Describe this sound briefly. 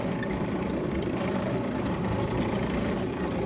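Engine of a steep-grade rack-rail monorail car running steadily while under way, heard at double playback speed.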